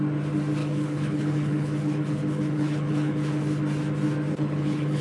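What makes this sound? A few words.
scrubbing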